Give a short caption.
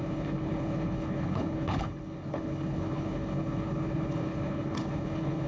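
Steady mechanical hum with several fixed pitches, broken by a few sharp metallic clicks of a screwdriver working at the brass spigot on a small DC motor's front end.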